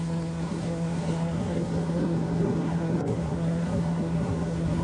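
Small boat's outboard motor running at a steady high speed across choppy water, a constant drone with wind rushing over the microphone and water rushing past the hull.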